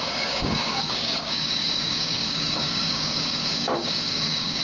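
Sawmill band saw running and ripping lengthwise through a timber beam: a steady, high-pitched hiss. There is a low thump just under half a second in and a sharper knock about three and a half seconds in.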